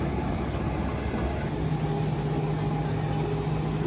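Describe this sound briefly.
Small crawler bulldozer's diesel engine running steadily as it tracks through shallow river water, with the churn of water around its tracks.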